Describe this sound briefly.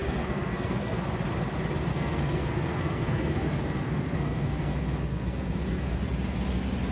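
Diesel-electric locomotive running slowly through the station, its engine's steady low drone growing louder as it draws near.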